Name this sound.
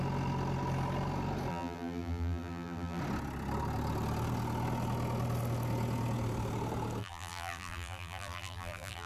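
engine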